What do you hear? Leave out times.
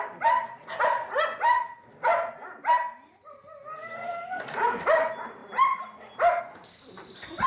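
Several young Belgian Malinois puppies barking and yipping in rapid runs, broken by short pauses.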